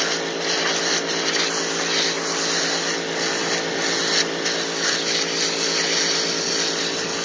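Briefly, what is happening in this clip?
Electric pressure washer running steadily, its motor-driven pump giving a constant hum under the hiss of a zero-degree water jet sprayed against a deer hide.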